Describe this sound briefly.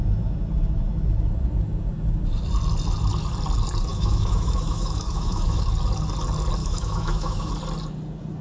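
Small circulation pump running with a steady hum while water pours from its tubing into a plastic tank.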